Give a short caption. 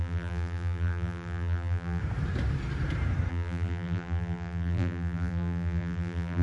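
Street traffic noise: a steady low rumble of passing vehicles.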